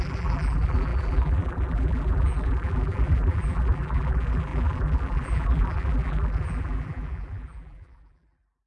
Åkirkebyvej, Rønne, Denmark - Frog and traffic
A frog singing next to busy road. A bicycle is passing next to the recorder.
Une grenouille chante près d’une route fréquentée. Un cycliste passe près de l’enregistreur